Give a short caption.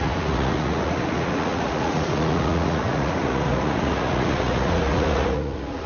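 Heavy surf breaking over offshore rocks: a loud, continuous wash of crashing waves.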